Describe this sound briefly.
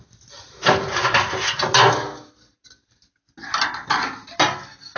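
Hand rummaging inside a tumble dryer's metal drum: a string of irregular clattering knocks and rattles.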